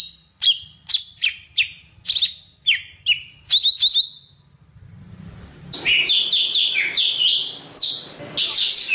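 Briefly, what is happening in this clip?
Golden-fronted leafbird singing to call its flock.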